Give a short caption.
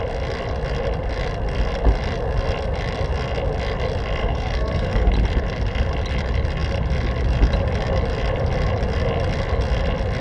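Fixed-gear bicycle rolling along a paved path, heard through a handlebar-mounted GoPro: a steady hum of tyres on asphalt and the turning drivetrain, with a few light knocks.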